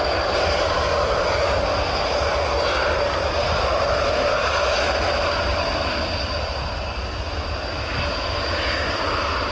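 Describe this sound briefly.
Jet engines of Panavia Tornado fighter-bombers (Turbo-Union RB199 turbofans) running at low power as the jets taxi and line up on the runway: a steady high whine over engine noise.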